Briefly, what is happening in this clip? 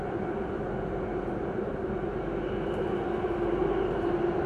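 Singapore MRT Circle Line train running through a tunnel between stations, heard inside the carriage.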